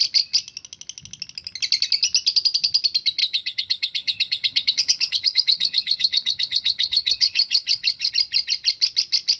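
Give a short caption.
Fischer's lovebird singing its long 'ngekek' chatter.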